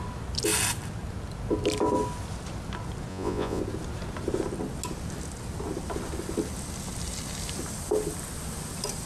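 Metal wire hook clinking and scraping against a glass measuring cup as a 3D-printed part is lowered into a hot electroless nickel plating bath, with a few sharp taps and light glassy rings. A faint fizz of gas bubbles rises from the bath as the plating reaction gets going, stronger in the second half.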